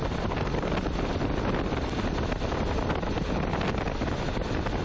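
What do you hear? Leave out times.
Steady wind rushing over the microphone of a camera on a motorcycle moving at road speed, a constant low rumbling hiss with no clear engine note.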